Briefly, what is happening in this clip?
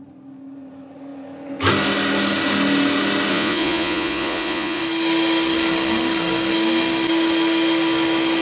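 Wood lathe running while a turning chisel cuts the spinning wooden piece, a loud steady hiss of cutting over the machine's hum.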